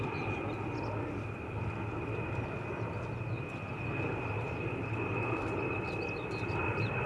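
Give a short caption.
Boeing B-52H Stratofortress's eight TF33 turbofan jet engines in flight: a steady drone with a thin, steady high whine on top.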